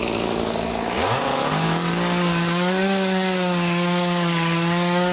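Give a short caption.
Echo 2511 top-handle two-stroke carving chainsaw with an 8-inch carving bar, running at high revs while cutting into wood. Its engine pitch drops and recovers several times.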